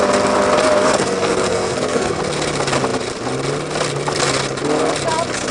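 BMW 1802 ti rally car's four-cylinder engine running hard, heard from inside the cabin; its pitch falls about two seconds in as the revs drop, then climbs again near the end.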